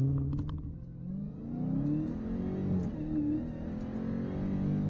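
2020 Dodge Challenger Hellcat's supercharged V8 at full throttle on a 0-60 mph launch, its note jumping up at the start, then climbing and dropping back at each upshift. It is running in the black key's 500-horsepower limited mode.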